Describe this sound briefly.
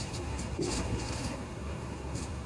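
Marker writing on a whiteboard: a string of short, faint strokes, about seven in all, spaced irregularly.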